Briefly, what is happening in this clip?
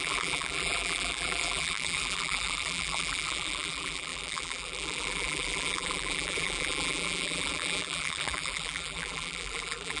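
Racing kart engine running on a wet track, its note rising and falling as the kart accelerates down the straights and slows for the corners. Under it runs a steady hiss of water spray from the tyres.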